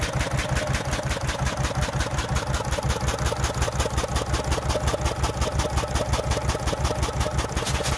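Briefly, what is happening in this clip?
Storebro Samson 35 HP single-cylinder two-stroke hot-bulb oil engine running with a steady, even beat of firing strokes.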